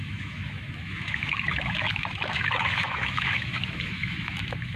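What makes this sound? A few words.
rustling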